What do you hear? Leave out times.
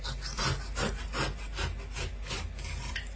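Knife cutting fins and tough skin off a dogfish on a wooden chopping board: faint short scrapes and light clicks.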